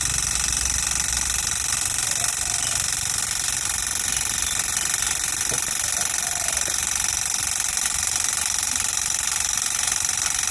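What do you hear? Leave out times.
Motor of a radio-controlled model walking tractor driving a miniature long-tail (phaya nak) water pump by belt, running at slightly reduced throttle with a steady high-pitched whine.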